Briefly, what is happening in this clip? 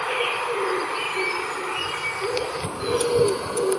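Small birds chirping and singing in scattered bursts over a steady outdoor hiss.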